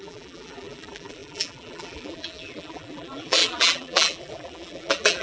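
Steel lid knocking against the rim of an iron wok as it is gripped and lifted: three sharp metallic clacks about three seconds in and a few more near the end, over a faint crackle of the wood fire.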